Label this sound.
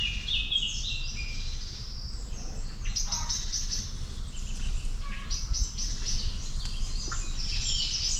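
chickens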